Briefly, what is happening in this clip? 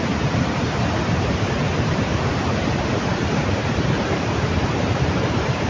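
Steady rushing noise of a muddy river in full flood after heavy rain, the torrent's sound unbroken and even.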